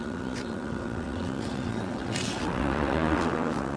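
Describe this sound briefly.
1984 Kenmore microwave oven running, a steady electrical hum with a low rumble underneath.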